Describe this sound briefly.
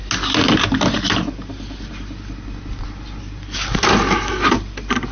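Handling noise: scattered clicks, taps and rustles as small plastic objects are picked up and moved.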